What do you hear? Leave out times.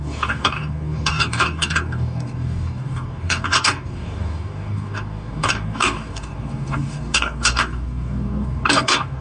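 Irregular sharp metallic clinks and clicks of steel nuts and washers being handled and fitted onto the clamping studs of a lathe face plate.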